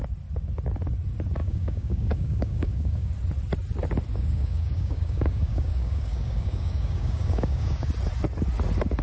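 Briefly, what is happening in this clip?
Loud, steady rumble of road and wind noise from a moving vehicle on the highway, with wind buffeting the microphone and many scattered clicks and knocks.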